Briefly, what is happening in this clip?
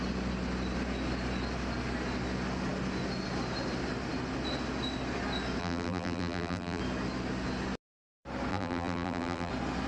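Diesel-electric locomotive engine running steadily while its passenger train stands.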